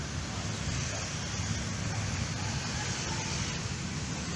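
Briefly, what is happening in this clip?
Steady low rumble of wind buffeting the microphone outdoors, with no distinct events standing out.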